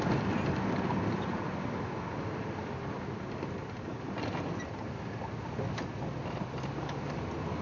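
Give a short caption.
Game-drive vehicle running.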